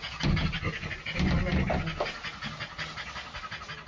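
French bulldog panting rapidly and steadily, worn out after a walk, with two louder sudden sounds about half a second and one and a half seconds in.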